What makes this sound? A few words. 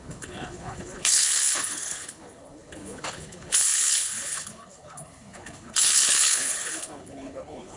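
impact wrench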